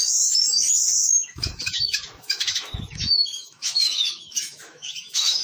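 Canaries and other small finches chirping in several bursts of high, quick tweets and short whistles. Two brief soft low thumps come about a second and a half and three seconds in.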